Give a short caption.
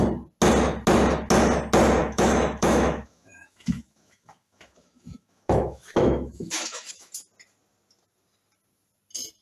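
Hammer blows on the aluminium Triumph Trident gearbox inner casing, tapping the layshaft needle roller bearing in until it sits flush.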